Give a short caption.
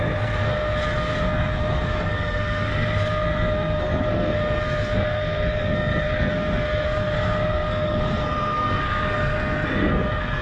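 Sportfishing boat's engines running steadily, with a constant whine over a low rumble, and wind on the microphone.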